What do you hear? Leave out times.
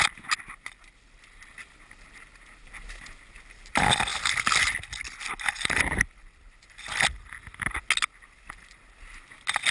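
English setter running through forest undergrowth with the camera on it: constant rustling and brushing of grass and twigs.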